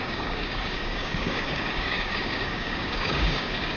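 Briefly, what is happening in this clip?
Choppy sea water splashing and washing around a sea kayak as it is paddled, with surf breaking on nearby rocks.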